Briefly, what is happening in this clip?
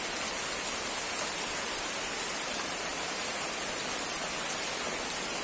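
Steady rain falling on trees and foliage, an even hiss with a few faint sharp drip ticks.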